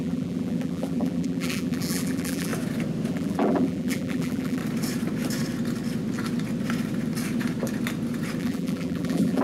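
Cockatiel's beak nibbling and tearing a folded colored-paper flower: faint, rapid crinkling, tearing and small clicks. Two louder soft thumps, about a third of the way in and near the end.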